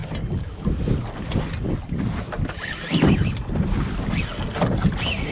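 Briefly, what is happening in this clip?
Wind buffeting the microphone on a small fishing boat at sea.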